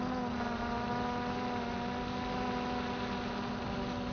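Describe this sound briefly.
Hubsan X4 Pro H109S quadcopter's motors and propellers whining steadily as it hovers, heard from its own onboard camera.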